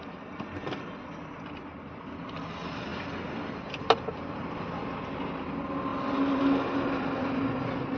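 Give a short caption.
Small clicks of hands working wires into a plastic fuse socket.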